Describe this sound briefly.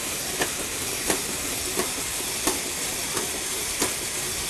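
Lego Technic walking robot running.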